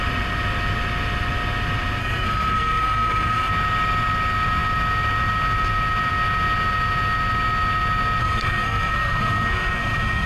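Helicopter in flight heard from on board: a steady low rotor and engine rumble with a constant high whine over it.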